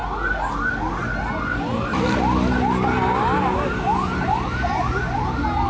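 Fire truck siren sounding in quick rising yelps, about two a second, with the truck's engine running underneath from about two seconds in.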